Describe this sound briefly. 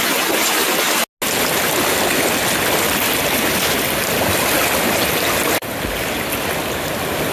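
River water flowing, a steady rush of running water.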